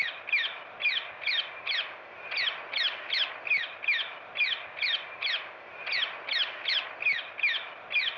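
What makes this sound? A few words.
parakeet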